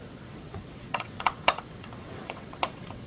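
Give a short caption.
Scattered light clicks and taps of a small screwdriver and screws against the plastic underside of an Acer laptop as its base screws are taken out.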